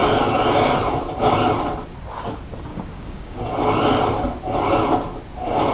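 Electric sewing machine stitching a vinyl headrest cover, running in several short bursts that start and stop, the longest about a second at the start.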